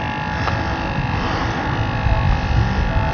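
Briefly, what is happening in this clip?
Wind rumbling on the microphone over a faint steady hum.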